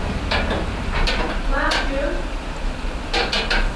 Flat nr. A.Navoi National Park, Tashkent - rain cascade
rain cascading off splash-boards at the back of third floor flat, recorded from open window
Tashkent, Uzbekistan, 22 March 2004